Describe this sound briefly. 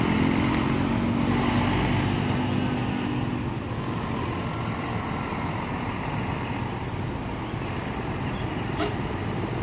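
Heavy truck's diesel engine passing close by while pulling a long trailer.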